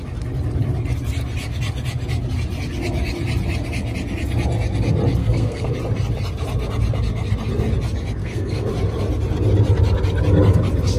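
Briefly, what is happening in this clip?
American bully puppies panting steadily.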